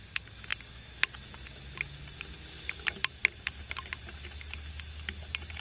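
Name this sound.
rain on camera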